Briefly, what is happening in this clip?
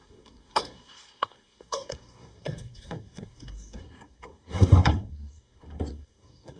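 Small metal cockpit controls being handled on a Pratt & Whitney R-1340 radial-engine aircraft: scattered clicks and knocks as knobs are turned.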